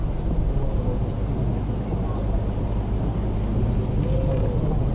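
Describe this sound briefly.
Open-air ambience: a steady low rumble with faint, distant voices now and then.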